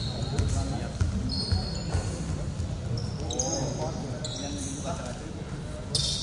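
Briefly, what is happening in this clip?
Basketball bouncing on a hardwood gym floor, with short high squeaks of sneakers on the court and players' voices echoing in the hall.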